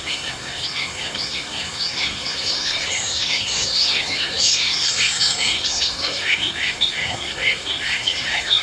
Saint-Omer, France - Étang du Romelaëre - Clairmarais
Étang du Romelaëre - Clairmarais (Pas-de-Calais)
Ambiance matinale
ZOOM H6 + Neumann KM184
France métropolitaine, France